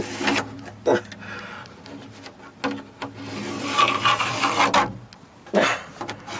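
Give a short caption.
Wood being scraped and rubbed in several rough bursts.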